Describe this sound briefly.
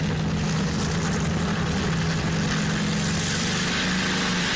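Engine of a 950 kg modified pulling tractor running hard at a steady pitch as it drags the weight-transfer sled down the track.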